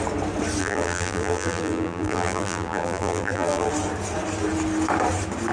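Steel ladle stirring thick payasam in a stainless steel pan, knocking and clinking against the metal sides at irregular intervals, about eight times.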